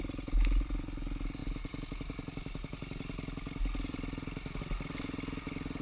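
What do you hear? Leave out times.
Off-road dirt bike engine revving and accelerating.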